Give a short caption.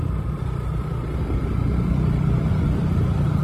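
Yamaha FZ single-cylinder motorcycle engine running steadily while riding at low speed, recorded from a camera mounted on the bike, with another motorcycle close ahead.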